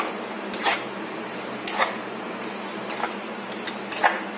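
Spatula scraping and knocking against a nonstick kadai while stirring raw chicken pieces in spice paste, a stroke about once a second over a steady hiss.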